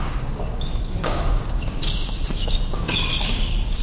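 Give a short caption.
Badminton rally on a wooden hall court.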